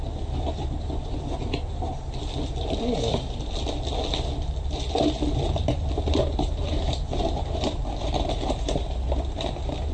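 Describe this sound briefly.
Hands unpacking a cardboard subscription box on a desk: irregular taps, scrapes and crinkles of packaging and contents.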